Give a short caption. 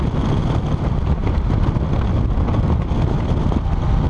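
Steady wind noise on the microphone while a BMW K75 motorcycle cruises, with its inline-three engine and tyres running underneath.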